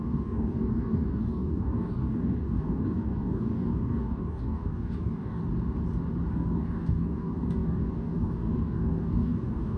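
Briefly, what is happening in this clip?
Cabin noise of a Boeing 737-800 taxiing.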